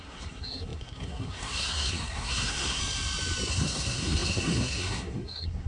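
Electric fishing reel motor winding in line on a deep drop: a high motor whine starts up about a second in, drops out briefly and starts again, then runs steadily for about three seconds before cutting off.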